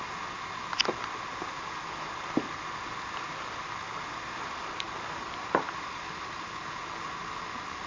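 Steady faint hiss with four short soft taps at uneven intervals, the sharpest about five and a half seconds in, from a cat stirring and pawing at a cotton bud on carpet.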